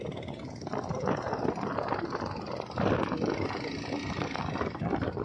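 Motorcycle engine running while the bike is ridden along a road, getting louder about halfway through.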